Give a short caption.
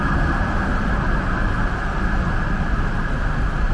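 Steady city road traffic noise: a low rumble of cars and engines passing on a busy road.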